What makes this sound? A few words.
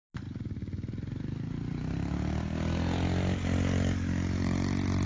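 dirt bike engine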